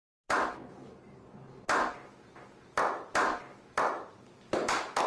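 A slow clap: single hand claps, each sharp with a ringing tail, starting about half a second in and spaced more than a second apart, then coming faster as more people join in near the end.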